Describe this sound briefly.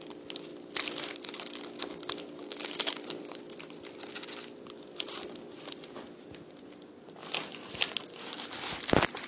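A hamster gnawing and scrabbling at a large crusty piece of bread on a paper napkin.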